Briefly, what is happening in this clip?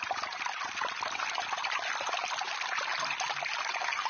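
Shallow river water babbling and trickling over pebbles and stones close to the microphone, a busy splashing rush.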